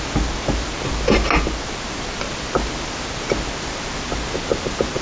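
Small metallic clinks and ticks of a Triumph gearbox cam plate being fitted into the gearbox housing. One sharper clink comes about a second in, followed by a few faint ticks.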